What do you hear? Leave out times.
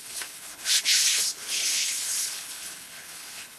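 Cloth rag rubbing along a wooden axe handle, working oil into the wood.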